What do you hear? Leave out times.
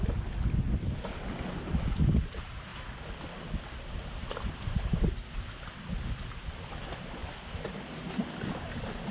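Wind buffeting the microphone over water lapping against a fishing boat's hull.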